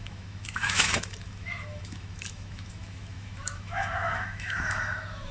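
A rooster crowing once, about three and a half seconds in, the call dropping in pitch as it ends. Before it come short plastic crackles from a water bottle being handled, over a steady low hum.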